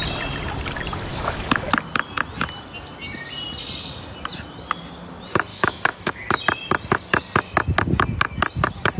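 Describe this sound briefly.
Knife blades chopping raw beef into mince on a wooden cutting board.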